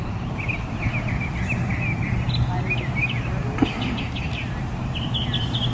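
Birds chirping in quick, repeated calls over a steady low hum, with one sharp tap about three and a half seconds in.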